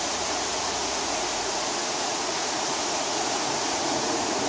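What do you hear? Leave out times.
Waterfall cascading down a rock face into a rocky river.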